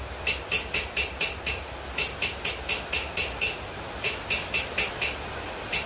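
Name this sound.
hammer on anvil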